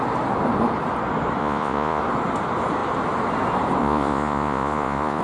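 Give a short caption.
Steady road traffic noise from cars and buses passing.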